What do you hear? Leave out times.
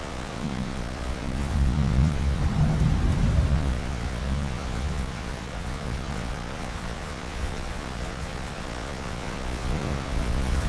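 Steady heavy rain with several low rumbles of thunder rolling through.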